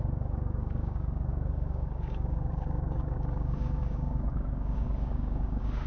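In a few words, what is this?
engine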